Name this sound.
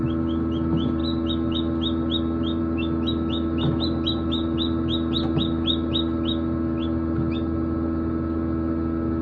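hatchling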